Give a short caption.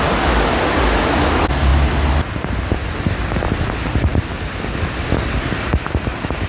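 Heavy downpour.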